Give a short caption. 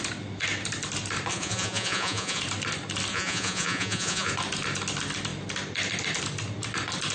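Fast continuous typing on an iKBC MF87 mechanical keyboard with clicky Kailh BOX White switches, a stainless steel plate in a sandwich mount, no foam, and GMK keycaps.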